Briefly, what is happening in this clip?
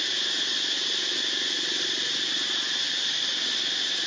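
Steady, shrill chorus of insects droning on one high pitch.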